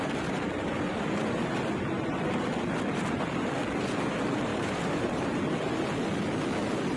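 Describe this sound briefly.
KTM Duke 390 single-cylinder engine running under way.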